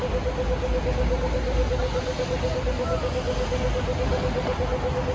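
City street traffic: a steady low rumble of vehicles, with a rapid, even beeping at one pitch over it.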